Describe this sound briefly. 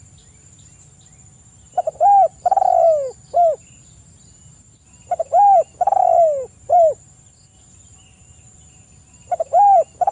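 Spotted dove cooing.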